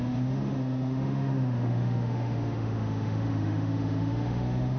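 Jeep Wrangler's engine running steadily at low revs as it crawls along a sandy trail, heard from inside the vehicle as an even low drone.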